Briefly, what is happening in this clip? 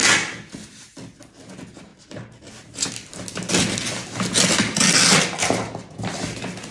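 A cardboard box being opened and unpacked by hand: irregular rustling, scraping and tearing of packaging, with small knocks and clicks as it is handled.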